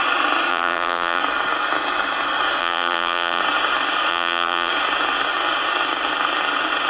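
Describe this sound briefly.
A CB radio's speaker gives out steady, band-limited static while tuned to a channel during reception.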